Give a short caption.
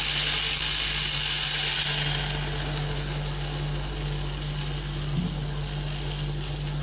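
Dry buckwheat groats poured in a stream from a glass jar onto a wooden tabletop.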